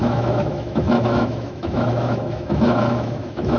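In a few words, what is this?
washing machine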